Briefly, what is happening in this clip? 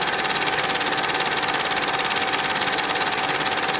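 Cine film projector running: a steady mechanical whirr with a constant high-pitched hum and no change in speed.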